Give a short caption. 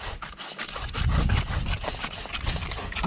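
Hand trigger spray bottle squirting over and over, each pump a short hiss of liquid onto a car's tyre and wheel well.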